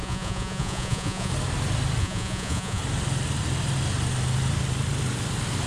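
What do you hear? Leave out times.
Motorcycle engine running steadily at low revs while riding slowly in dense traffic, with the hum of surrounding vehicles.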